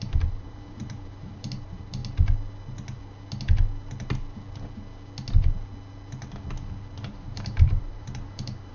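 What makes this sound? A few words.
computer keyboard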